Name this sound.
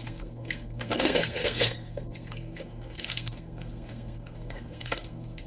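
utensil on bowl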